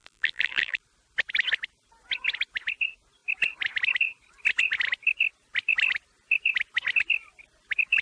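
Common quail calling: short scratchy calls repeating about once a second, joined from about two and a half seconds in by clearer piping notes, fading near the end. A mixed male and female quail call track of the kind played to lure quail for hunting.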